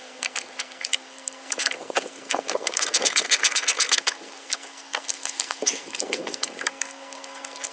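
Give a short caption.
Hand work on a pickup's door panel: scattered clicks and small rattles of plastic trim and hardware being fitted, with a few runs of rapid ratchet clicking as the panel bolts are driven in.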